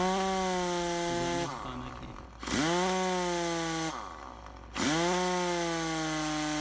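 Large pneumatic impact wrench, fed by an air hose, running free with no load in a test run on its stand. It is triggered three times; each run is about one and a half to two seconds long, with the pitch rising quickly to a steady high hum and then cutting off.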